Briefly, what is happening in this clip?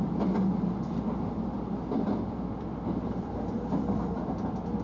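Running noise of a Hankyu 1000 series electric commuter train, heard from inside the car.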